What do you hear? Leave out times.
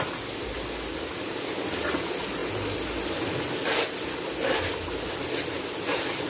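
Steady rain falling, with scattered short knocks and scrapes from hand-making concrete blocks in a metal mold.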